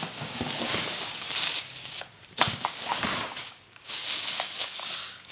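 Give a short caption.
Plastic wrapping crinkling and cardboard rustling as a water heater is handled and pulled out of its box.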